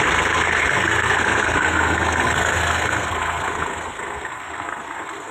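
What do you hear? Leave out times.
1990 Toyota Land Cruiser engine idling steadily with an even mechanical clatter.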